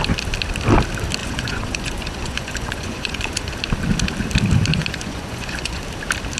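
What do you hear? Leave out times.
Underwater sound on a reef dive.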